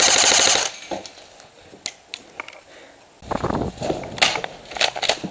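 Airsoft M249 light machine gun firing one rapid full-auto burst lasting just under a second. Later come scuffling and a few separate sharp cracks.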